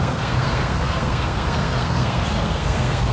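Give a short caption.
Outdoor ambience: faint, scattered bird chirps over a steady low hum.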